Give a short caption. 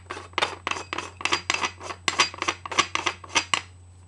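Barrel being screwed into a BT TM-15 paintball marker: a couple of lone clicks.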